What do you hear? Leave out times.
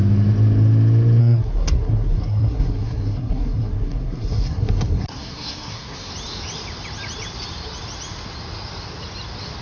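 A motor vehicle's engine heard from inside the cabin.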